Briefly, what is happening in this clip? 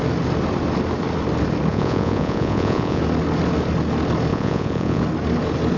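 Tracked infantry fighting vehicle driving on a dirt track: its engine and running gear make a loud, steady din, heard from on top of the hull.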